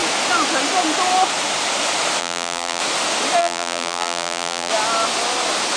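Waterfall cascading over boulders into a pool: a steady, unbroken rush of falling water. Faint voices talk briefly over it now and then.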